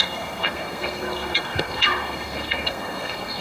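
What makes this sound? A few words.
ratchet spanner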